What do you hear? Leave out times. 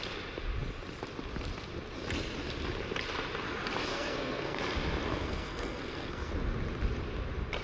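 Ice hockey skating and puck play: skate blades scraping the ice, with sharp cracks of sticks striking pucks and pucks hitting the boards scattered throughout. A low wind rumble on the microphone comes and goes while skating.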